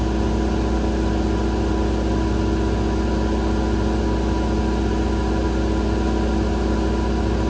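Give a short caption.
A 60 kW standby generator running steadily under load from a resistive load bank, its engine drone mixed with the rush of the load bank's cooling fans. The hum holds one pitch and one level throughout, with no change in speed.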